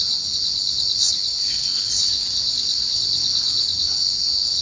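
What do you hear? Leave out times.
Night insects trilling in a steady high drone.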